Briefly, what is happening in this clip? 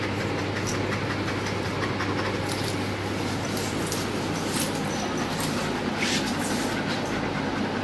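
A pug puppy playing with a lying Beauceron on a tile floor: soft scuffling and a few sharp clicks, over a steady low hum.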